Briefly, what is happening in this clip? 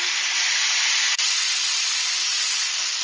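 Corded electric drill spinning an abrasive sanding wheel against the chest's old leather covering, making a steady abrasive hiss over a faint motor whine.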